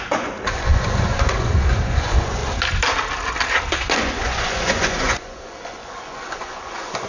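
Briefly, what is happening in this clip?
Skateboard street skating: polyurethane wheels rolling on concrete, with sharp cracks of the tail popping and the board landing, and grinding on a concrete ledge and a metal handrail.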